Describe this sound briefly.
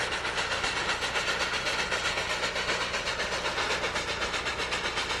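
Steam locomotive 614 and its train running, a steady rush of rail and running noise.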